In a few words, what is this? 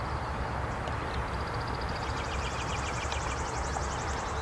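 songbird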